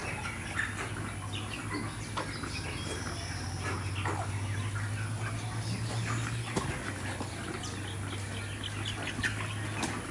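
Large flock of broiler chickens calling: scattered peeps and short clucks from many birds at once, over a low steady hum.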